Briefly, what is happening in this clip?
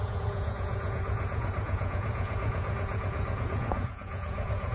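Narrowboat diesel engine running steadily under the camera as the boat manoeuvres, with a fast, even low beat.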